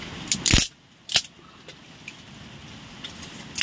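A few sharp clinks of cooking gear being handled: a loud double clink under a second in, another shortly after, and one more near the end.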